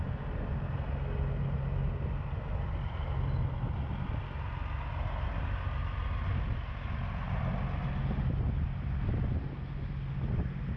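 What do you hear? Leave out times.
Semi trucks with tall exhaust stacks rolling past one after another on a gravel road, their diesel engines running with a steady low drone.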